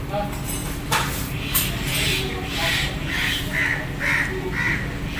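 A crow cawing over and over, about two harsh caws a second, starting about one and a half seconds in. Two sharp clicks come just before.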